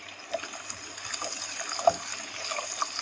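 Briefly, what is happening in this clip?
Garlic and ginger frying in hot oil in a pan.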